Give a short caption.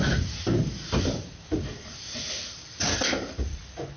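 Footsteps on a wooden floor.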